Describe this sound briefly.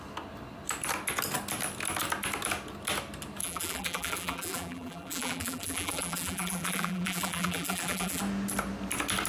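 Fast typing on a Knewkey Rymek typewriter-style mechanical keyboard with round keycaps.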